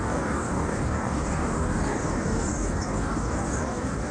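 Outdoor ambience: a steady low rumble, with a pigeon cooing briefly at the very start and small birds chirping faintly and high-pitched through the second half.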